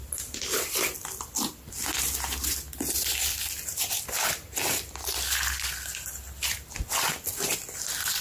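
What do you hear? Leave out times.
Hands squeezing, stretching and poking a large lump of glossy slime.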